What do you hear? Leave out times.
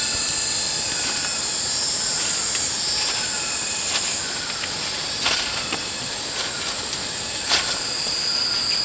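Forest insect chorus: a steady, high-pitched continuous drone.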